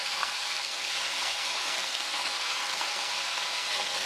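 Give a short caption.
Pieces of boiled, tender beef (empal) frying in hot oil in a wok.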